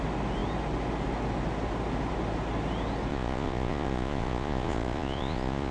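Steady loud roar of fire apparatus engines running their pumps, mixed with the rush of hose streams and the burning debris. A few faint short rising chirps are heard over it.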